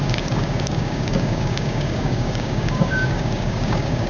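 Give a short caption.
Freezing rain falling steadily, a constant hiss broken by many small sharp ticks as drops strike the pavement and parked vehicles, over a low steady hum.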